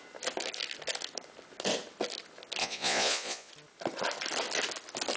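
Clear plastic shrink-wrap on a cardboard trading-card blaster box crinkling and crackling as the box is handled and the wrap is pulled open, in dense irregular runs of crackles.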